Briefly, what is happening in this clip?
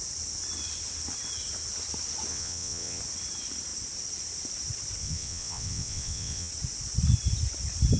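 Steady high drone of insects, with a bird chirping faintly now and then.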